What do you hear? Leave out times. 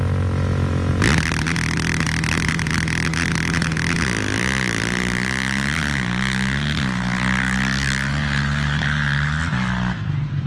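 A Kawasaki KFX450 ATV's single-cylinder four-stroke engine and a side-by-side UTV idle at the drag-strip start line.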